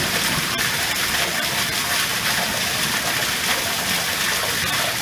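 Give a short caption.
A loud, steady rushing hiss, like running water, that cuts in and out abruptly.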